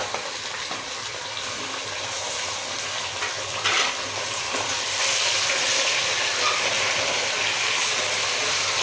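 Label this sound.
frying chicken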